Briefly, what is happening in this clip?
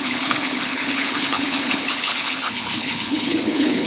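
Water running from a tap into a sink.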